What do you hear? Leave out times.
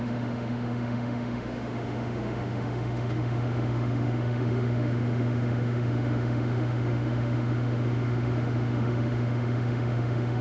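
Penn Zephyr ceiling exhaust fan running smoothly with a steady low hum.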